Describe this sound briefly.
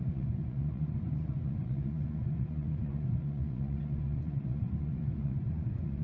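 Steady low rumble of jet engines and rushing air heard inside an airliner cabin on its descent to land, with a faint steady tone above it.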